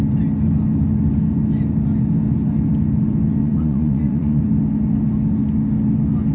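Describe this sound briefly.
Cabin noise inside a class 158 diesel multiple unit on the move: the low rumble of its underfloor diesel engine and wheels on the rails.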